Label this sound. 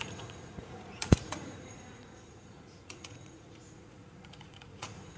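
keyboard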